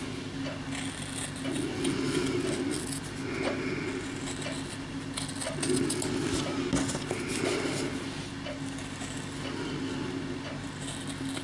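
Small Hemline hobby scissors snipping quietly through 1 mm wool felt in a run of short, soft cuts, with one sharper click about six and a half seconds in.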